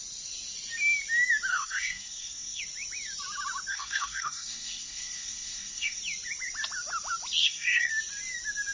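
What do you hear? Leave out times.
White-rumped shama singing.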